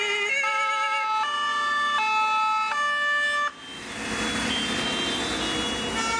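German fire engines' two-tone sirens (Martinshorn) sounding together, each stepping back and forth between a high and a low tone. About three and a half seconds in they cut off abruptly, and a steady noisy rumble of the passing vehicles takes over.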